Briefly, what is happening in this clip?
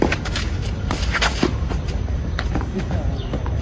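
Tennis rally: racket strings striking a tennis ball in sharp pops.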